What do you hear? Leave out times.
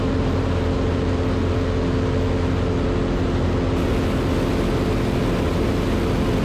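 Zenith CH 750 Cruzer light aircraft's piston engine and propeller droning steadily in flight, heard inside the cockpit.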